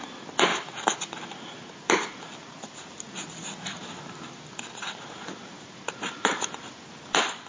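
Fingernails scratching and rubbing at the taped end flap of a small cardboard box, with several sharp clicks of the card as it is pressed and bent.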